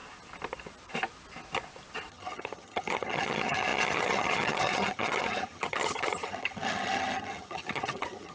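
Handling noise: scattered light clicks and knocks, then from about three seconds in a few seconds of rubbing and rustling broken by sharp knocks. It fades near the end.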